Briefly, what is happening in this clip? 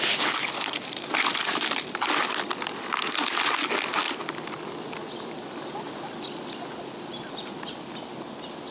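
Guinea pigs feeding on a lawn.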